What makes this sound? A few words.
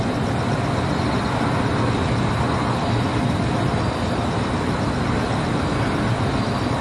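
tram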